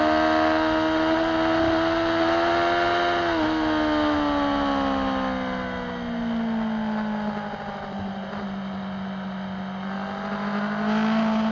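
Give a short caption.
BMW S1000RR inline-four engine at race pace, heard from on board: the revs rise, ease back through corners and hold steady.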